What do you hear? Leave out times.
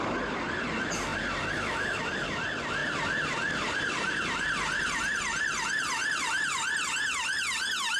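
UK emergency ambulance siren in a fast yelp.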